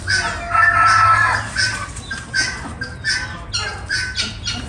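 A hen clucking: a longer call about a second in, then a run of short, evenly spaced clucks.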